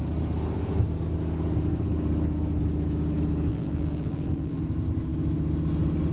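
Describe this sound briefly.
Pontiac Trans Am's carburetted V8 engine idling steadily.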